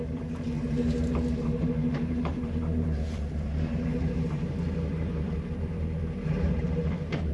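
Pickup truck engine running at a low, steady idle while the truck backs slowly up to a camper's coupler, with a few faint clicks.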